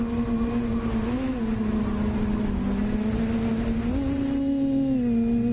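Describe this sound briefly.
Small camera drone's electric motors and propellers humming steadily at one high pitch, the pitch rising or dipping briefly a few times as it changes speed in flight.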